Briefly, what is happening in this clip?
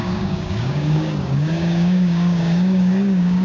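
Off-road 4x4's engine revving hard, its pitch rising and falling again and again as the throttle is worked through the muddy course.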